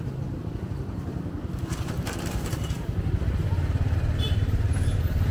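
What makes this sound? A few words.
engine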